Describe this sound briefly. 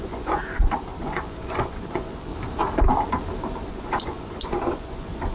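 Small birds, goldfinches, at a sunflower-seed feeder.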